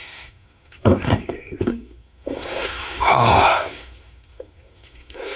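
A stray cat meowing, one long drawn-out call a little past the middle, which is the loudest sound. About a second in there is a quick run of sharp clicks and crunches.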